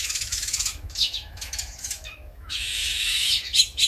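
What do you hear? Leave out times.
Small songbirds chirping busily.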